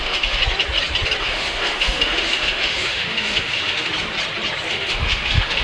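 A flock of birds chattering together in a dense, continuous din, with wind rumbling on the microphone.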